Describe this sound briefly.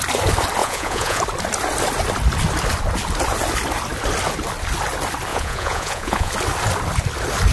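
Wind rumbling and buffeting on the microphone over a steady wash of water sloshing and splashing, while moving slowly through floodwater.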